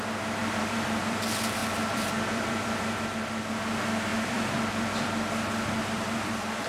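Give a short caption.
A steady machine hum over a constant background rush.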